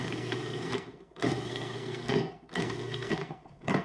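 Food processor pulsed three times, the motor running about a second, a second and half a second with short stops between, its blade chopping cilantro, garlic and lemon juice into an herb sauce. A short sharp clack comes near the end.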